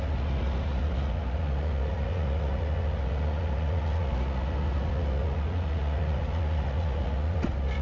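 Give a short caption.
Bobcat S250 skid-steer loader's diesel engine running steadily under load, heard from inside the cab as a constant low drone.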